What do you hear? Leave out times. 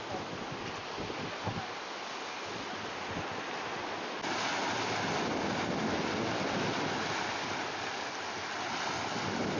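Sea surf washing onto a beach, a steady rushing noise, with wind buffeting the microphone.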